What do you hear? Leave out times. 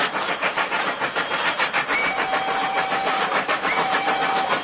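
A 141 R steam locomotive hisses steam.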